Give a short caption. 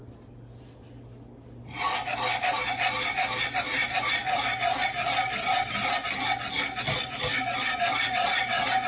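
Wire whisk scraping rapidly and continuously round the bottom of a cast iron skillet, stirring boiling chocolate gravy as it thickens.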